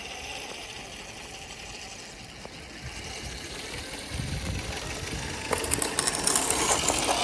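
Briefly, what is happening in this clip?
Electric motor and gearbox of a scale RC rock crawler whining, rising and falling in pitch as it crawls over rock.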